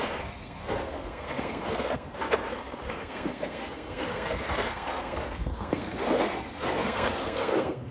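Snowboard sliding and scraping over hard-packed, tracked snow, the rasping scrape swelling and fading in waves as the board turns.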